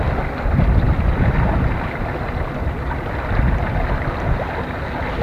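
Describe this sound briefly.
Wind buffeting the microphone in irregular gusts over a steady wash of water against shore rocks.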